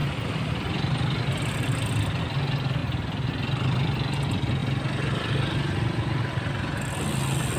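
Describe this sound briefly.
Traffic close by in slow, dense traffic: motorcycle engines and a heavy truck's engine running at low speed. The engine notes rise and fall several times as the vehicles pull away and slow.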